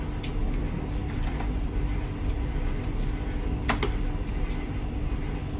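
A few light clicks and taps from handling small pins, double-sided tape and scissors, the sharpest about three and a half seconds in, over a steady low room hum.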